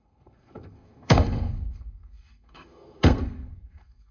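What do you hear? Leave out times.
The two rear swing doors of a 1995 Toyota Land Cruiser KZJ73 being shut one after the other.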